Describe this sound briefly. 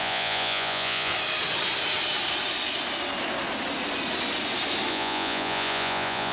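Jet airliners on final approach passing low overhead, heard as a loud, steady rush of jet engine noise. First comes a four-engined Airbus A380.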